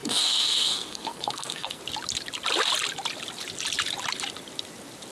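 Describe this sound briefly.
Seawater dripping and trickling at the side of a small wooden boat.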